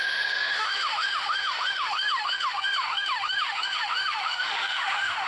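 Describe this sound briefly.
Siren of an unmarked BMW police car on an emergency run.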